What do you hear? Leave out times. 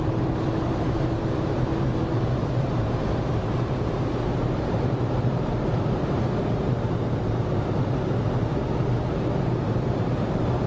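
BMW E46 M3's S54 straight-six engine droning steadily at a constant cruising speed, mixed with wind and tyre noise, heard from inside the cabin.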